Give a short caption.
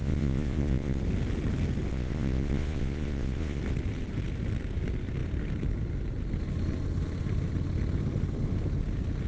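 Honda NC700X motorcycle's parallel-twin engine running at a steady cruise under a heavy, constant rush of wind over the microphone.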